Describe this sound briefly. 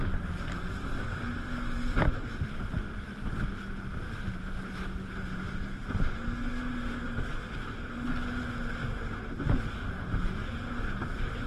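Jet ski engine running at speed, its pitch rising and falling as the throttle changes, with splashing water and repeated thuds as it crosses choppy sea.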